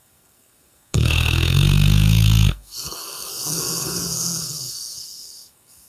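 A sleeping retriever dog snoring: one loud, rattling snore starts about half a second in and lasts about a second and a half, followed by a softer, longer breath of nearly three seconds.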